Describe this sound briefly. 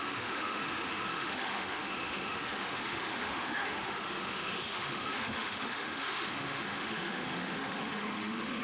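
Diesel automated side-loader garbage truck running under load as its hydraulic arm works a trash cart, with steady whining tones over the engine and a few sharp knocks.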